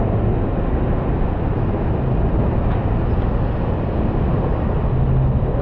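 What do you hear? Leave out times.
Steady low rumble of wind on the microphone and wheels rolling over pavement during a ride through city streets.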